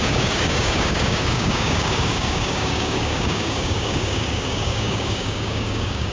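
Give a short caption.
Steady rush of river water and wind buffeting the microphone aboard a moving boat, over the low steady drone of its engine.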